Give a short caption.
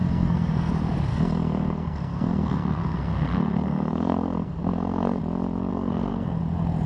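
Dirt bike engine being ridden hard around a motocross track, its pitch rising as it revs up through the gears and dropping at shifts and braking, over and over, with wind rushing over the microphone.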